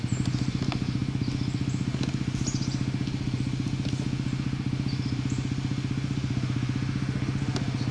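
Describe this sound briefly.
Motorcycle engine running steadily at idle, a fast, even pulse at a constant pitch.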